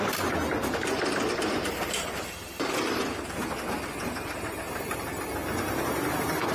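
Ladder truck's lift mechanism running: a steady mechanical whir with scattered sharp clicks and clacks. It dips briefly just before three seconds in and grows louder near the end.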